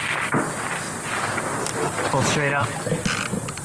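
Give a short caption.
Scattered sharp clicks and knocks from handling a bipod-mounted rifle and shooting bags, with short snatches of low voices.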